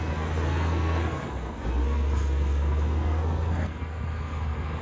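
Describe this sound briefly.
LiuGong crawler bulldozer's diesel engine working hard as the dozer pushes a pile of dirt, a loud, deep steady drone.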